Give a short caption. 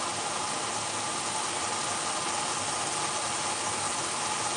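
Curry sauce bubbling and sizzling steadily in a frying pan over a gas flame turned up high, reducing so that it thickens and catches on the pan.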